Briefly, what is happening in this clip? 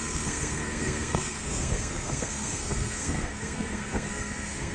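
Speedboat engine running steadily at cruising speed, with wind buffeting the microphone and water rushing past the hull.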